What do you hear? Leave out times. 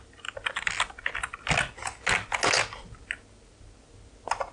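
Typing on a computer keyboard: irregular keystroke clicks.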